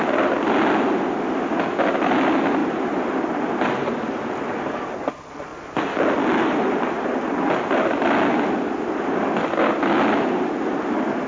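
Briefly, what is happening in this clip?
Aerial firework shells bursting in rapid, overlapping succession as a near-continuous barrage.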